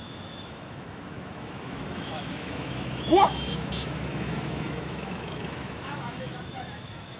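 Street background noise of passing traffic, a steady rumble and hiss that swells in the middle. About halfway through, a man gives one short loud shout that rises in pitch.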